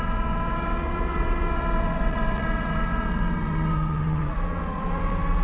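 Kubota LX2610 compact tractor's three-cylinder diesel engine running steadily under way. About three-quarters of the way through, its pitch sags a little and stays slightly lower, as the engine takes on load.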